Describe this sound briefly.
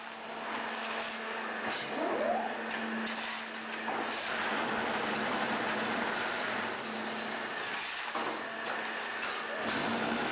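Automatic concrete block making machine running: a steady motor hum under repeated metallic clanks and knocks of its moulding cycle and pallets.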